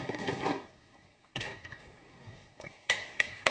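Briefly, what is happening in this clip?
Wire whisk working thick pancake batter in a bowl.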